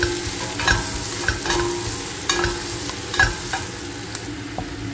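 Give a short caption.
Chopped onions sizzling in a stainless steel pot, stirred with a spatula that clicks and scrapes against the metal.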